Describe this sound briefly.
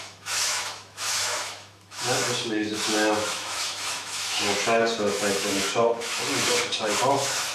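A foam block rubbed back and forth over transfer paper on a vinyl paint mask, burnishing the mask down onto the surface.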